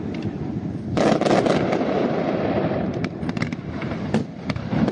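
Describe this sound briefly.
Fireworks display.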